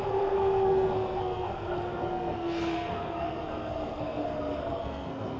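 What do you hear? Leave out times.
Nagoya Municipal Subway N3000 series electric train heard from inside the car as it slows: the traction motor whine, several tones together, falls steadily in pitch while the running noise fades, the sign of the train braking.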